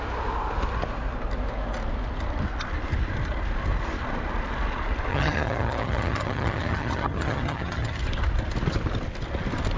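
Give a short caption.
Electric mountain bike ridden along a rough forest trail: steady wind rumble on the microphone with a constant scatter of small clatters and knocks as the bike runs over the ground.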